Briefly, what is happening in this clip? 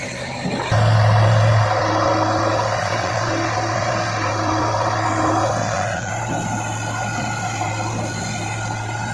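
JCB 3DX backhoe loader's diesel engine running steadily while the backhoe digs.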